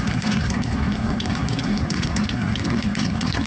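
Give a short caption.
Light, irregular clicks and taps of small metal parts: the cylinder-head screws of a model four-stroke engine being set in by hand and hex key. A steady low hum runs underneath.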